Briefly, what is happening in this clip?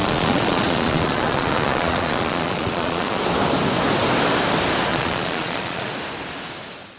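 Ocean surf breaking, a steady rush of noise that swells and recedes with the waves.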